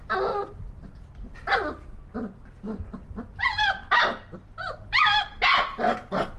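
German wirehaired pointer puppies, about four weeks old, play-fighting with a run of short, high-pitched puppy barks and yips. The calls come every half second or so and are loudest about three and a half to five and a half seconds in.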